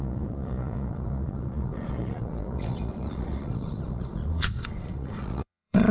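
A shotgun misfiring: one sharp snap of the firing pin striking a shell that does not go off, about four and a half seconds in, over steady outdoor background noise. The gun is failing to fire, striking the primers without setting them off.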